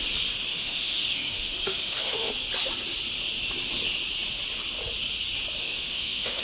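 A steady, high-pitched chirring din, with a few light knocks of plastic poultry drinkers being handled.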